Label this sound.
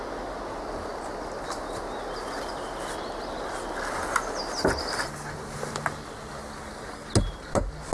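wood strikes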